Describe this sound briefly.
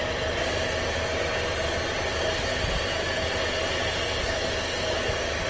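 Volkswagen 1.8T turbocharged four-cylinder engine idling steadily while still cold, heard close up in the open engine bay.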